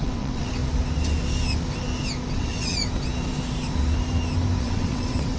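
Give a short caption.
Steady low rumble of city traffic and wind at a high-rise ledge, with a constant low hum underneath.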